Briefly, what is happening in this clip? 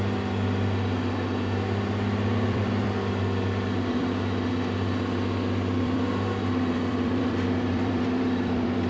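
Cat 735 articulated dump truck's diesel engine running steadily, heard from inside the cab as the truck drives down a steep dirt ramp.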